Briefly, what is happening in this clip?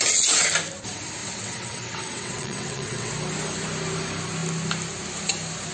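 Oil sizzling on a hot iron tawa as a paratha fries in it after being brushed with oil.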